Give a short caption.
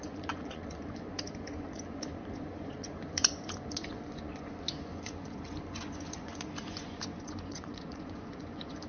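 Two young kittens eating soft weaning food from bowls: irregular wet smacking and chewing clicks over a steady low room hum.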